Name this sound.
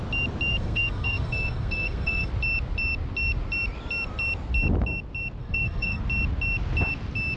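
variometer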